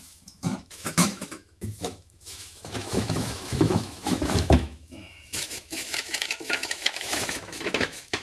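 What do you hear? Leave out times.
Plastic packaging crinkling and cardboard rustling as stainless steel cookware is worked out of its box, with occasional light clinks of metal.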